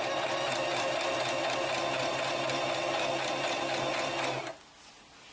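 Brother XL2600 electric sewing machine running steadily while stitching a straight seam, then stopping abruptly about four and a half seconds in.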